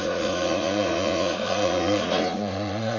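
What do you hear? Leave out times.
Handheld leaf blower running at a steady speed, its air blast clearing deep snow.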